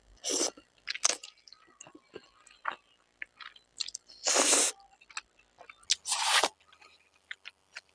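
Close-up mouth sounds of someone eating noodles: three loud slurps as strands of spicy fried noodles are sucked in from chopsticks, the longest near the middle, with wet chewing clicks in between.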